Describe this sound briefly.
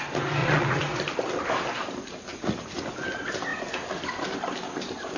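A cloth filter bag of soybean slurry being pressed and wrung by hand inside a wicker basket, straining the soy milk: wet squishing, creaks and crackles from the basket, and liquid running through into the wok below.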